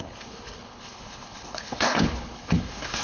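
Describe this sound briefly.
Light kitchen handling noises: scattered soft taps and clicks.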